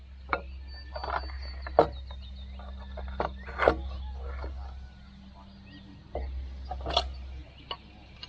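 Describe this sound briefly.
Camp cookware being unpacked from a fabric stuff sack: rustling of the bag with repeated clinks and knocks of the metal pot, lid and nested pieces against one another and the wooden table.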